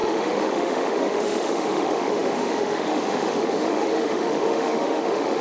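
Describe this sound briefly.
A long rake of express-train passenger coaches passing a station platform at speed without stopping, wheels running over the rails in a steady loud rush.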